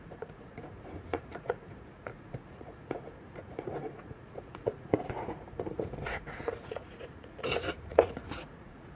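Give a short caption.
Paper and card packaging being handled.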